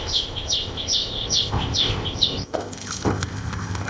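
A bird repeating a short, clear, downward-sliding call about three times a second, cut off abruptly a little over halfway through. After it comes a tap running water, with a few light clicks.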